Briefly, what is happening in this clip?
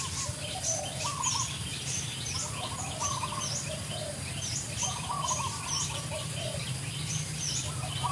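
Domestic fowl calling: many short clucking calls.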